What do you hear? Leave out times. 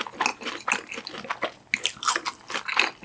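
Two people biting into and chewing BHC fried cheese balls: irregular crisp crunching and crackling of the fried crust, heaviest in clusters of bites.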